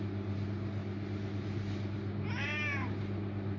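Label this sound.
cat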